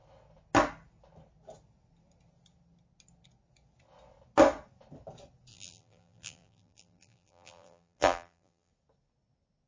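Metal multitools being handled: three sharp metallic snaps a few seconds apart, with lighter clicks and jingling between them.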